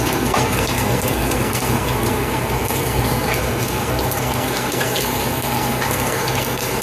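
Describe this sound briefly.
Battered onion rings deep-frying in a pot of oil.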